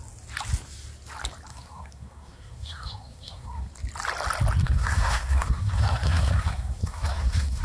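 Small waves lapping at the shoreline, with scattered short bird chirps. About halfway through, wind starts buffeting the microphone with a low, gusty rumble that becomes the loudest sound.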